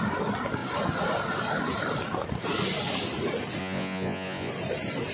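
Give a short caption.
Fast, muddy river water rushing over rock rapids, a steady rushing noise.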